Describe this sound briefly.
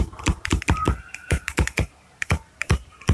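Stylus tip tapping and clicking on a tablet's touchscreen during handwriting.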